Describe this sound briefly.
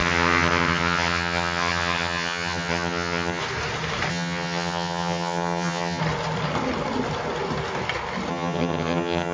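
H0-scale model train, a Roco class 35 steam locomotive with coaches, running on its track: a steady rolling hum.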